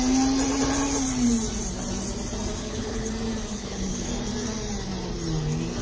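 Electric nail drill buzzing steadily as its bit files a fingernail, the pitch dipping briefly twice.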